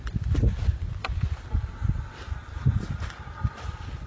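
Dull thumps and scuffling as a man and a brown bear grapple, with one louder thump about two-thirds of a second in and another near the end.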